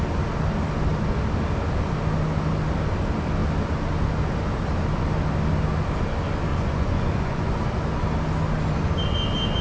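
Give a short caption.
MRT train standing at a platform with its doors open.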